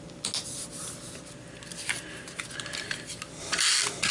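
Paper and cardstock handled by hand on a cutting mat: a couple of light taps about half a second in, then two loud rustling swishes of paper sliding near the end.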